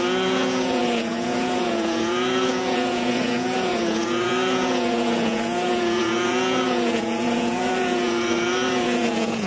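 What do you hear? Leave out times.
Stihl petrol brushcutter running at high revs while mowing tall, thick grass.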